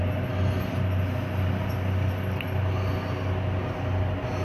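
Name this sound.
hum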